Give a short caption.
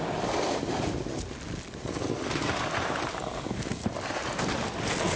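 Strong wind buffeting the microphone during a rough, high-wind hot-air balloon landing.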